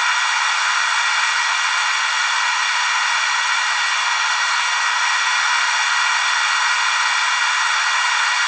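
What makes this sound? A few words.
shop vacuum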